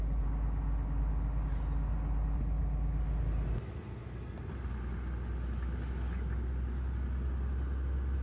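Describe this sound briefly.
Tanker truck's engine running steadily, heard from inside the cab while driving on the road.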